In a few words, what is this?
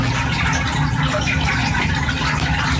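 room noise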